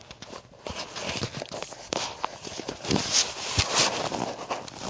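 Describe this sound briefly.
Handling noise: the phone's microphone rubbing and scraping against knitted fabric, in irregular rustling bursts with scattered clicks.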